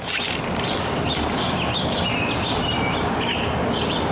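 Small birds chirping in a series of short calls, with a brief rustle and crinkle of a plastic packet being handled at the start.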